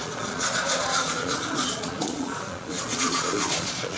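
Manual toothbrush scrubbing teeth: quick back-and-forth rasping strokes, in two spells with a short lull in the middle.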